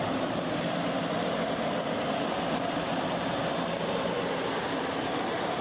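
Massey Ferguson 50 tractor engine running steadily, heard close to the tractor.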